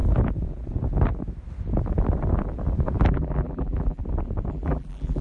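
Wind buffeting a phone's microphone: a loud, uneven rumble that rises and falls in gusts.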